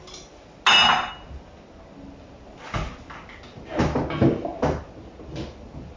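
Kitchen handling clatter: a sharp ringing clink about a second in, then a few knocks and clunks about four to five seconds in as a low kitchen cupboard is opened and rummaged.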